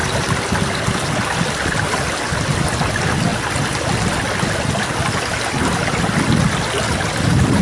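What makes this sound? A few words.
jet aircraft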